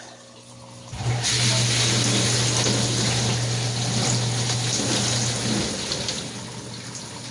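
Dishwasher wash pump starting up about a second in, with a steady motor hum and water spraying against the tub and panel. The water has hand dish soap in it. The hum stops about five and a half seconds in, and quieter water noise carries on.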